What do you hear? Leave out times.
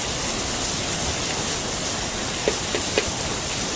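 Steady hiss with a few faint clicks and taps scattered through it.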